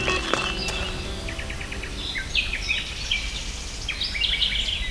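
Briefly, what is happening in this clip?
Songbirds singing: a continuous string of chirps and rapid trills, over a low steady background rumble.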